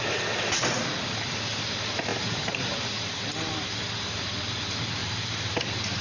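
Spiral paper tube winding machine running steadily, its motors giving a constant hum under a mechanical whir, with a few sharp clicks about half a second in, near the middle and near the end.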